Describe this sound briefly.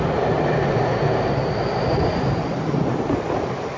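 Tokyu 5050 series electric train's Hitachi IGBT-VVVF inverter whining as the train pulls along the platform, over loud wheel and running noise.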